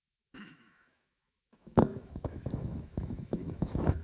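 A man's breath and sigh close on a podium microphone, with a sharp bump about two seconds in and then a run of small knocks and rustles from the microphone and lectern being handled.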